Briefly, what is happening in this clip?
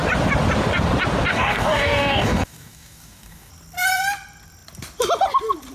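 Laughter and excited yelling over wind noise on the microphone.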